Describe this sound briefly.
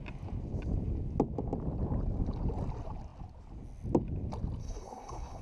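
Wind buffeting the microphone on a fishing kayak, an uneven low rumble, with a few short sharp knocks and clicks scattered through it.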